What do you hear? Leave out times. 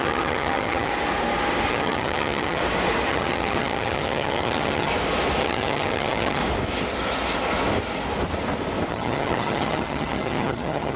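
Class 232 diesel locomotive hauling a 1400-tonne fertiliser train passes close by, its engine running. Loaded hopper wagons follow, rolling past with a steady rumble and a drawn-out, slightly wavering wheel squeal.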